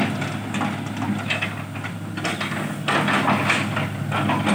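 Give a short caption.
Shanghai diesel engine of an XGMA XG822EL crawler excavator running steadily while the machine digs and swings. Several short noisy bursts from the working bucket and arm come through over it.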